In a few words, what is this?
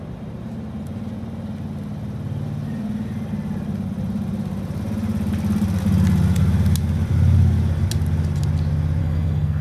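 vehicle engine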